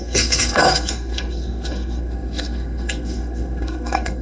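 Ring of metal measuring spoons and a bottle being set down on the counter: a few sharp clinks and knocks in the first second, the loudest just under a second in, followed by a few faint ticks.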